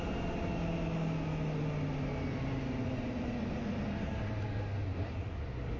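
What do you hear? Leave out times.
Kawasaki Ninja ZX-25R's 250 cc inline-four engine running as the bike rides along.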